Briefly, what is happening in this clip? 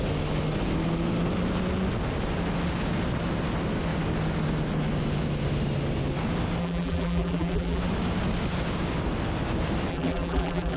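Motorcycle engines idling steadily.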